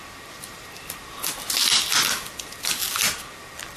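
Short bursts of sharp clicks and crackles as fiberglass strapping tape is cut with an X-Acto knife and handled on a wooden tabletop, in two clusters a second or so apart after a quiet start.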